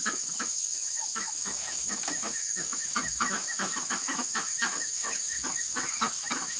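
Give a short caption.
Chickens clucking on and off over a steady high-pitched drone of insects.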